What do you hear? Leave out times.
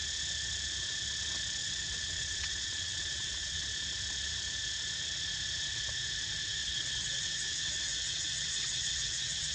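Cicadas calling in chorus: a steady, unbroken high-pitched drone.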